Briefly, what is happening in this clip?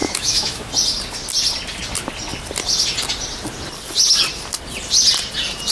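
Songbirds chirping.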